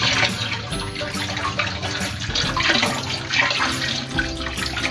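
Water pouring steadily from a garden hose into a shallow concrete fish pond as it refills.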